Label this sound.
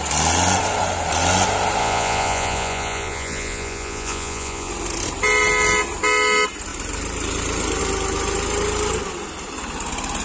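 tractor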